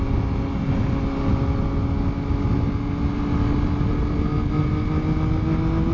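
Motorcycle engine running under way, its pitch climbing slowly and steadily as it gathers speed, over heavy wind rumble on the microphone.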